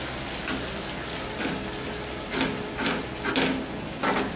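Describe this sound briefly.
Metal spatula stirring and scraping yogurt into hot, sizzling masala in a metal kadai.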